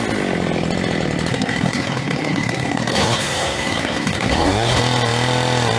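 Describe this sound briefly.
Huztl 372, a Husqvarna 372XP-clone two-stroke chainsaw built with a 52 mm big-bore cylinder, running at high revs while cutting into the base of a large tree trunk, its pitch steady with a slight waver.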